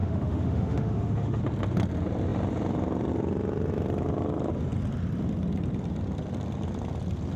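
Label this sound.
car engine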